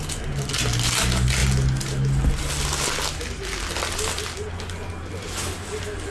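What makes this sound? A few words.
card pack wrapper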